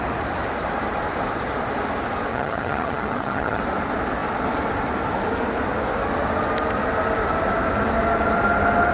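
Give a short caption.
Boeing 747-8 freighter's four GEnx turbofan engines running as a steady rushing noise with a faint whine.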